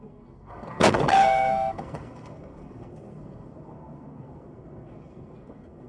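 Car collision heard from inside the dashcam car: one sudden loud impact about a second in, with a ringing tone for about a second, then steady road and engine noise.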